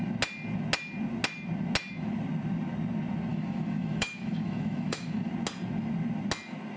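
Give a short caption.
Hand hammer striking red-hot steel on an anvil.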